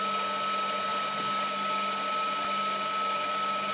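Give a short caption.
Bench drill press running steadily with a high whine over a lower hum as a small bit drills holes through a metal strip held in a vise.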